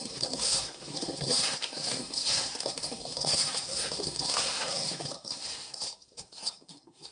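Cut Korean radish sticks tossed by gloved hands with salt in a stainless steel bowl. The pieces rustle and clatter against each other and the bowl. The tossing is busy for about six seconds, then thins to a few scattered knocks near the end.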